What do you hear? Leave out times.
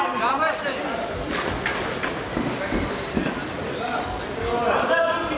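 A crowd of spectators at an MMA bout shouting and calling out during the fight.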